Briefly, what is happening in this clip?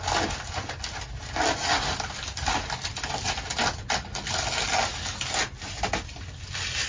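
Rustling and crinkling of a plastic food packet being opened and handled, mixed with scattered light clicks and clinks of small glasses and dishes being set down.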